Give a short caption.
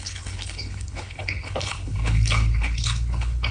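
Close-miked chewing and biting of rotisserie chicken, with many small wet mouth clicks and smacks. There are three low rumbles.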